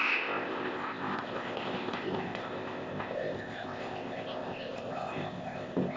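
Scoreboard buzzer ending a wrestling period, a steady tone that cuts off about half a second in, followed by gymnasium crowd chatter with scattered voices and a few sharp clicks.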